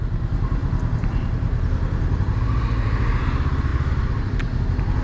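Honda CB500X's parallel-twin engine running as the motorcycle rolls slowly in heavy traffic, heard as a steady low rumble.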